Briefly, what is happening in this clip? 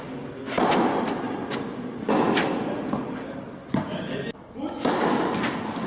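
A tennis rally in an indoor hall.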